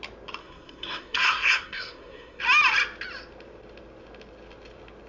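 Plush lucky cat toy making two short, high-pitched squeaky voice sounds about a second apart, the second wavering up and down in pitch, after a few light clicks of handling.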